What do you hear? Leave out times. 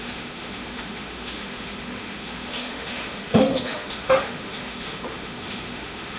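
Peppers and mushrooms frying in a pan on an electric stove: a low, steady sizzle with faint crackles over a background hum.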